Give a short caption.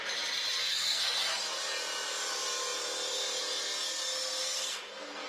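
Table-mounted circular saw running and cutting through a wooden cricket bat handle, a steady, dense sawing noise.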